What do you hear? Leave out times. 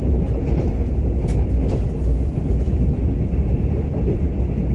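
Mugunghwa-ho passenger train running along the line: a steady low rumble of the wheels on the rails, with a few faint clicks.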